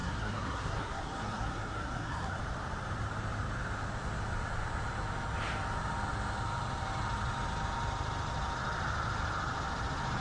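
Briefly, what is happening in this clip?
Steady low engine-like drone with a few faint steady tones over it, like a distant idling motor.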